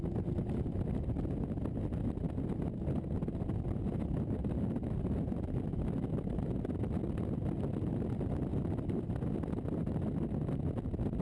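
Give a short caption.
Mazda MX-5's four-cylinder engine at speed, half buried under heavy wind buffeting on the microphone in the open cockpit.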